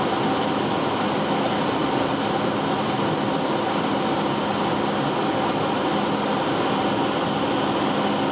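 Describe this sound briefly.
Steady cabin noise inside a Boeing 757-200 in its climb: the jet engines running with rushing airflow, an even roar with a few held hums underneath.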